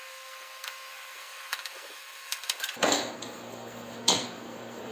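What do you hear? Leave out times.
Plastic casing of a split AC indoor unit being handled.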